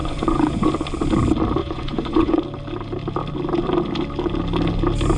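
Underwater water noise: swishing and bubbling with many small scattered crackles over a steady low hum.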